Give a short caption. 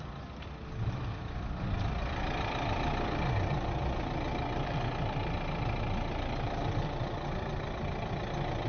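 Renault Megane's 1.5 dCi four-cylinder diesel engine running, heard from close beneath the car.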